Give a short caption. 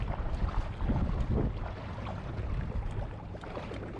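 Wind buffeting the microphone, with small waves lapping in shallow water. It comes in gusts that swell and ease, heaviest in the low rumble.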